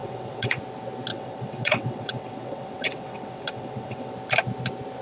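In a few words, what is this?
computer mouse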